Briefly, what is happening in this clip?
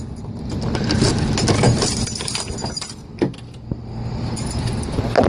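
Light metal jingling with scattered clicks and knocks as a car's rear door is handled and opened.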